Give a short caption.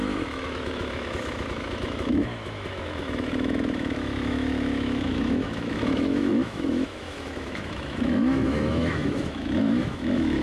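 Gas Gas two-stroke dirt bike engine, heard from the rider's seat, revving up and down in quick throttle bursts.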